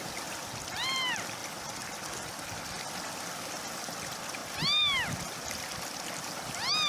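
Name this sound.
kitten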